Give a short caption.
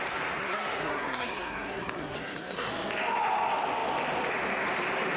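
Table tennis rallies: the ball clicking off the paddles and bouncing on the table, heard in a large echoing hall over a steady background of voices.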